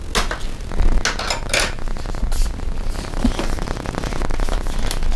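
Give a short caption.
Scissors cutting the sticky tape that seals a cardboard box, with sharp clicks and the rustle of the box being handled.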